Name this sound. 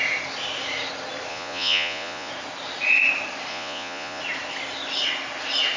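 bird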